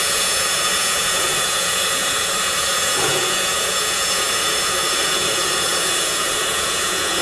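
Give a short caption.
Steam locomotive standing under steam, hissing steadily.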